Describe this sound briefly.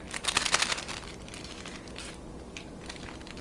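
Crinkly packaging rustling and crackling as sweetener is added to the dough.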